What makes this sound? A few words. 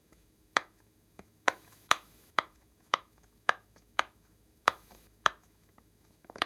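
pop-it toy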